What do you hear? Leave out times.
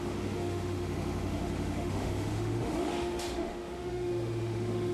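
Jaguar F-Pace SVR's supercharged 5.0-litre V8 idling steadily through its valve-controlled exhaust.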